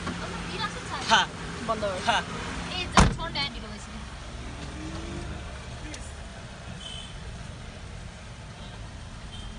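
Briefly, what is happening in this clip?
A car's engine runs with a low steady hum under excited voices and laughter.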